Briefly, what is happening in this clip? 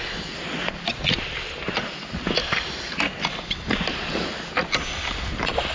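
Cross-country skiing on thin, uneven snow.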